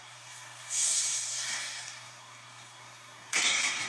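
A lifter's forceful breath during a barbell bench press rep, lasting about a second and starting about a second in. Near the end, the loaded Olympic barbell clanks sharply against the steel rack's uprights as it is racked.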